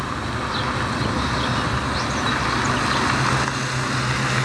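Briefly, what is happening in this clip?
A first-generation Pontiac Firebird convertible's V8 exhaust rumbling steadily as the car drives slowly past at low speed.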